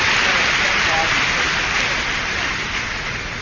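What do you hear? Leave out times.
Large hall audience applauding.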